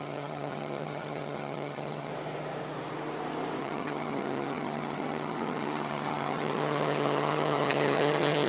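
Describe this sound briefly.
Fedders 7500 BTU window air conditioner running with its compressor on and its fan on low speed.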